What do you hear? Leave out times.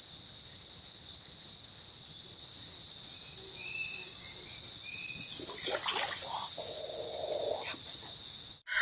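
Steady, shrill drone of a dense insect chorus in tropical forest, several high-pitched tones at once.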